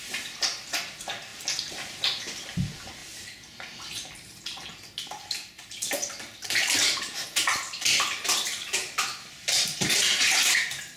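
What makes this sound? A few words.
dog claws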